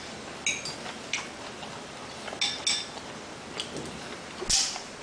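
Clam shells clinking against ceramic bowls and plates. There are about seven short, sharp clinks spread through, with a louder knock near the end.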